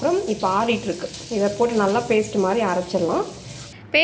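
A woman's voice talking over a steady sizzling hiss from cooking.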